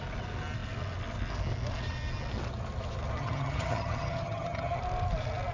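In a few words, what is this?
RC crawler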